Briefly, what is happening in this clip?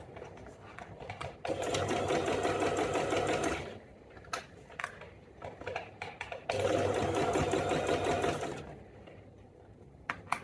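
Electric sewing machine stitching a zipper seam with a zipper foot, running in three bursts with pauses and small clicks between.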